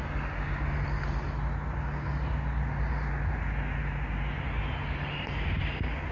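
Steady road traffic noise: a continuous rumble and hiss of passing vehicles with a constant low hum, and a couple of sharp clicks about five and a half seconds in.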